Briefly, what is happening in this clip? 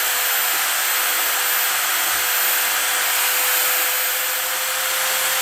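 Homemade drill press running steadily with a fixed whine while drilling a small hole in an aluminium strip.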